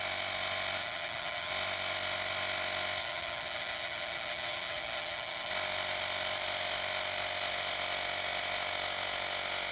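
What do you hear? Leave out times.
Handheld cordless rechargeable electric tyre inflator (portable air compressor) running loudly and steadily as it pumps air into a car tyre.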